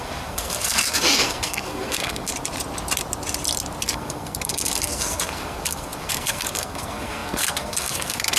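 Knife blade cutting and scraping through a strip of aluminium foil, narrowing its middle: a run of small crinkly clicks and scrapes, with one louder swish about one and a half seconds in.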